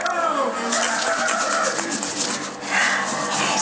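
A baby vocalizing: soft pitched coos and squeaks, the first gliding down in pitch, with a louder sound about three seconds in and a few light clicks of the camera being handled.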